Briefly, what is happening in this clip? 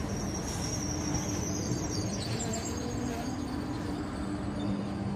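GTT Minuetto multiple-unit train pulling into the station and slowing past at close range, a steady rumble of running gear on the track.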